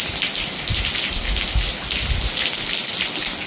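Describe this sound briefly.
Steady rain falling, a constant hiss with a dense patter of individual drops.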